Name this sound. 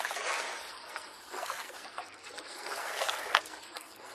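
waves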